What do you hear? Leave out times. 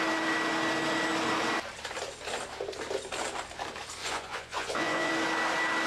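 Single-disc rotary floor scrubber-polisher running with a steady whine.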